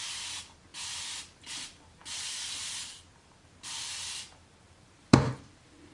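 A hand-pump spray bottle spritzing hair in five separate hissing bursts of different lengths, soaking the hair before a deep conditioner goes on. About five and a half seconds in comes a single sharp thump, the loudest sound.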